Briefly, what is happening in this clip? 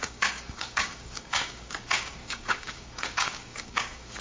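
A deck of tarot cards shuffled by hand, the cards snapping and slapping together in quick, irregular taps.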